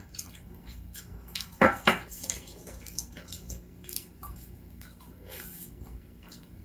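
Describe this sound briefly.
Close-miked eating sounds: a person chewing food wetly.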